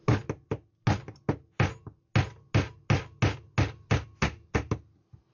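Claw hammer tapping a makeshift punch, a nail with its tip ground off, to drive a battery stuck with corrosion out of the barrel of a fibre-optic visual fault locator. A quick series of sharp taps, about three a second, stopping a little after four and a half seconds in.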